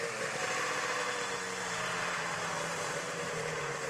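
Snowmobile engine running at steady throttle as the sled rides across the snow, its note easing slowly lower.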